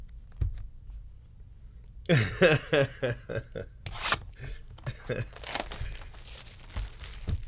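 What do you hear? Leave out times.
Cardboard trading-card boxes being handled and slid about on a table: scattered scrapes, taps and rustles over a steady low hum.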